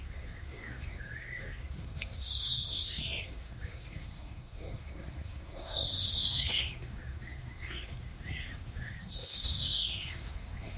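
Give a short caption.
Common swifts screaming.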